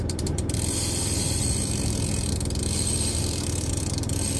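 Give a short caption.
Fishing reel ratcheting under the load of a hooked fish.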